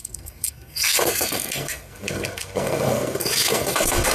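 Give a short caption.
Beyblade tops being launched into a plastic stadium.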